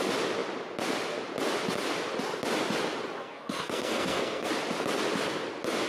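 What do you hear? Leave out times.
Aerial fireworks display.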